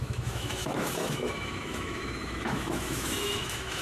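A flat-screen TV in a plastic bag being pulled out of its cardboard box: cardboard scraping, two knocks about a second and two and a half seconds in, then crinkling of the plastic wrap near the end.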